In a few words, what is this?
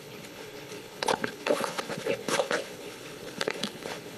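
gecko eating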